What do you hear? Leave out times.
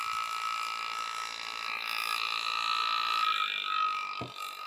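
Air-driven hand-engraving handpiece hammering a graver through metal plate while cutting scrollwork.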